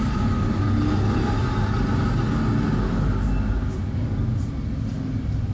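Steady low rumble of background noise, without speech.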